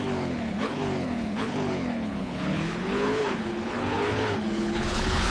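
An engine revving in a series of blips, its pitch rising and falling several times, then holding a steady pitch and growing louder near the end.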